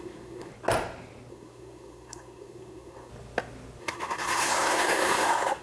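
A sharp click about a second in. Near the end, the small built-in blade of an Aulumu G05 phone grip and stand is drawn along a cardboard box's taped seam, making a steady scraping hiss for about two seconds as it slices the box open.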